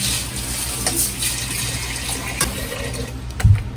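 Kitchen tap running into a stainless steel pot as it is rinsed out under the faucet. There is a sharp metallic clink about two and a half seconds in and a dull knock near the end.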